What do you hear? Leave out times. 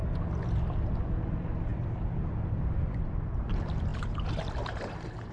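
Lake water lapping and splashing against a kayak's hull as it drifts into the shallows, over a steady low hum.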